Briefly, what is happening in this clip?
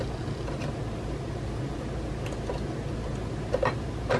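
A handful of scattered sharp clicks and taps from hands handling the internal parts and casing of an opened Mac mini (Mid 2011).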